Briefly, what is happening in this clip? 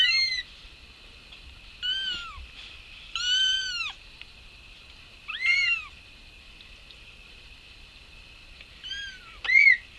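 Young kittens mewing.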